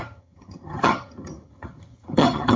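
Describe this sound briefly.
Irregular metal clanks and knocks from a cast bench vise as a stainless steel pipe and valve assembly is set into its jaws and the vise is worked, about five in all.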